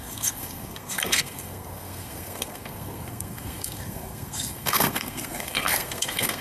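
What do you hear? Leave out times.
Small metal hand tools clicking and clinking in scattered, irregular taps while working on a motorcycle's front brake caliper: a ratchet with a hex bit turning the pad retaining pin, and the brake pads being handled and pulled out.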